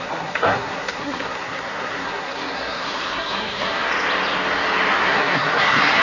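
A short knock about half a second in, then a steady drone like a distant engine that grows steadily louder from about halfway through, as if something is approaching.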